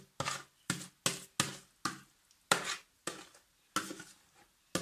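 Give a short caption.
Metal spoon knocking and scraping against a ceramic dish as thick yogurt salad is spooned out.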